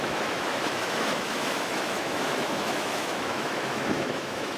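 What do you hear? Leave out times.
Choppy ocean surf and churning spray, with wind buffeting the microphone.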